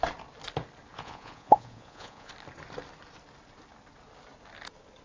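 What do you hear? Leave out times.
Napa cabbage leaves being handled and stacked into a stainless steel steamer pot, with soft leafy crunches and light knocks against the metal.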